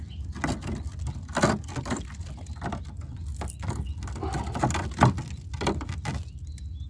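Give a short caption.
Wire-mesh crab trap being handled and baited with fish: irregular clicks and rattles of the metal frame and netting.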